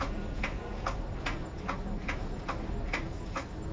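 Steady clock-like ticking, about two and a half even ticks a second, over a low background hum.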